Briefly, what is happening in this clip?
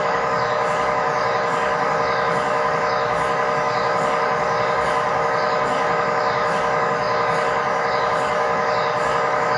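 GE MRI scanner's gradient coils running an axial T1 fast spin echo (FSE-XL) sequence: a loud, steady, buzzing drone of several stacked tones.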